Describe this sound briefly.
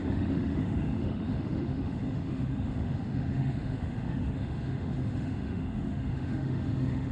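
Intermodal freight train cars rolling past, their steel wheels running steadily on the rails.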